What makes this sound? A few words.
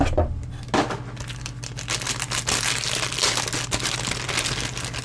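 plastic bag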